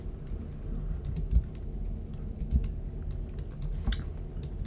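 Irregular clicking and tapping of a computer keyboard and mouse as someone works at a computer, over a low steady hum.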